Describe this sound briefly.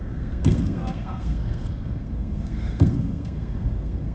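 A lacrosse ball knocking sharply off a painted block wall in a wall-ball drill, the rebound caught in a lacrosse stick.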